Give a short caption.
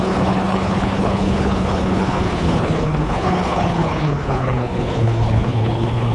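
BAC Mono's four-cylinder engine heard onboard at speed.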